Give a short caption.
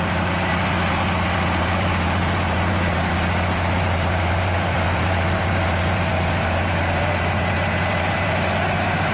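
Komatsu D58P crawler bulldozer's diesel engine running steadily under load as it pushes dirt, a deep even drone with a faint thin high whine over it.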